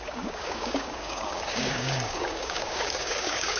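Steady rush of flowing water from Pine Creek, running high.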